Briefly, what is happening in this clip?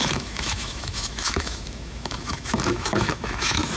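Football trading cards being handled and flipped through by gloved hands: faint scattered rustles and card-on-card clicks.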